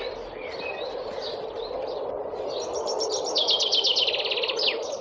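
Songbirds chirping outdoors, with one fast, even trill about three and a half seconds in that ends in a short downward flourish, over a steady background hiss of outdoor noise.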